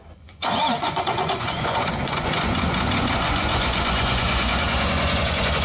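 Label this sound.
diesel engine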